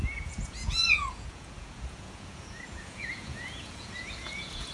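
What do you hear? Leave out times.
Kittens mewing.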